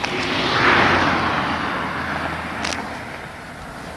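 A road vehicle passing close by: its noise swells to a peak about a second in and fades away over the next two seconds, with a couple of short clicks.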